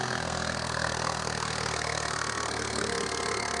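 Vintage farm tractor engine running steadily under load as it pulls a trailer up a hill.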